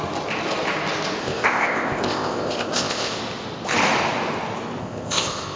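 Badminton rackets striking a shuttlecock in a rally: a run of sharp cracks about a second apart, each ringing briefly in the hall. The loudest hits come about four and five seconds in.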